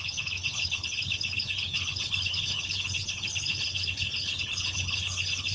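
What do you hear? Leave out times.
A small-bird lure-call recording playing from an MP3 player: dense, continuous chirping and twittering of many small birds, over a low steady hum.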